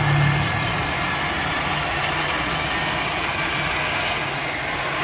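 Electric rotary polisher running steadily with a whine as its foam pad buffs a scooter's painted plastic fairing.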